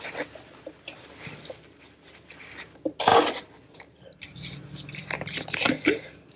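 Close-miked chewing with small wet mouth noises and scattered light clicks. A paper napkin rustles early on, and near the end a plastic water-bottle cap is worked open.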